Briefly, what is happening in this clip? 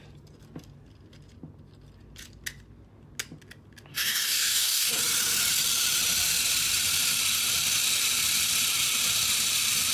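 A few light plastic clicks as the robot is handled and its battery connector pushed in.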